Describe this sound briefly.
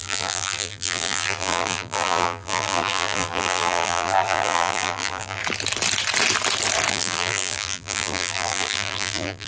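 Packaging rustling and crinkling as hands rummage through wood-chip filler in a cardboard box and handle cookies in clear plastic bags.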